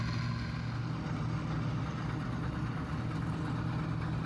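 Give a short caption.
Bizon Super Z056 combine harvester's diesel engine running steadily under load.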